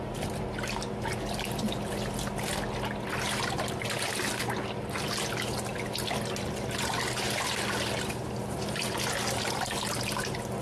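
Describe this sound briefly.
Wet kitchen towels being rubbed, squeezed and sloshed by gloved hands in a stainless steel sink of soapy bleach water, in irregular swishes with trickling and dripping as the cloth is wrung.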